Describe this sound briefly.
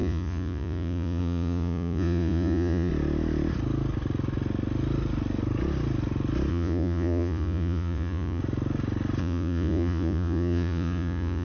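Off-road dirt bike engine running at low to moderate revs over rocky ground, the revs rising and falling continually as the throttle is worked.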